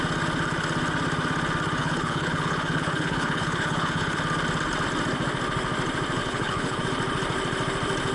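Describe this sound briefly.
Go-kart engine running on track, heard from on board: a steady drone with slight rises and falls in pitch.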